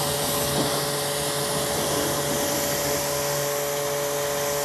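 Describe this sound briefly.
Starq AWP 2.8 electric pressure washer running at full pressure, its motor humming steadily under the hiss of the water jet spraying against the car's bodywork and glass.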